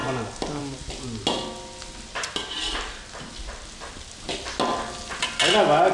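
A metal ladle stirs and scrapes diced vegetables in an aluminium wok while they sizzle in the oil, with several sharp knocks of the ladle against the pan.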